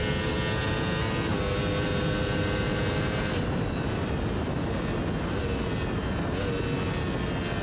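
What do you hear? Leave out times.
Yamaha YZF-R1M's crossplane inline-four, catless through a titanium link pipe with a modified stock silencer, heard onboard at speed with wind rush.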